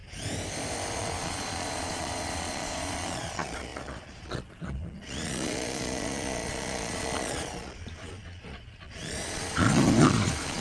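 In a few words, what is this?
dog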